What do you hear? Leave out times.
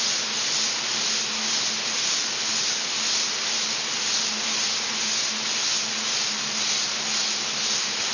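BOPP adhesive-tape slitting and rewinding machine running at speed: a loud, steady hiss with a regular pulsing in it, over a steady low hum.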